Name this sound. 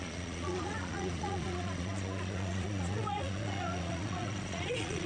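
engine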